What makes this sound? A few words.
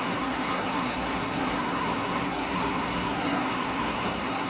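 tractor engine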